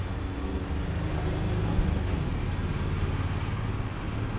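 Steady low rumble of street traffic, with vehicle engines running close by and a single short knock a little over one and a half seconds in.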